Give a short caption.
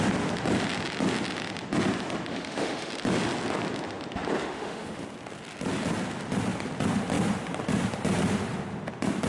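Fireworks display: a rapid, near-continuous barrage of aerial shell bursts and crackling, bang after bang with only brief lulls.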